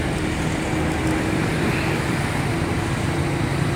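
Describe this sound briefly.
Road traffic: cars and other vehicles driving by on the road.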